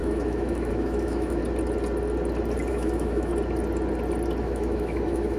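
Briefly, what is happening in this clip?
Euhomy IM-01 portable ice maker pumping water into its ice tray around the chiller coil: water running and splashing steadily, the overflow draining back into the lower reservoir to recirculate. A steady low hum runs underneath.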